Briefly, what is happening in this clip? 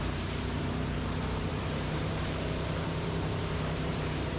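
Wake boat's engine running steadily under way, a constant low hum, over the rushing wash of the surf wake.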